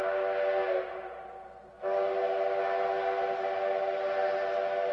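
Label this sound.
steam whistle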